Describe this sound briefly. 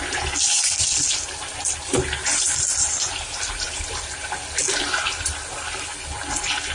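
Chicken pieces frying in hot oil in a steel pot, sizzling in surges of hiss, while a metal ladle stirs them and scrapes and clinks against the pot.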